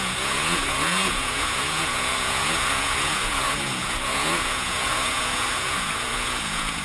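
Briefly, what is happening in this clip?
Yamaha YZ250F dirt bike's four-stroke single-cylinder engine revving hard and easing off again and again as it is ridden over a rough trail, heard from the rider's helmet camera.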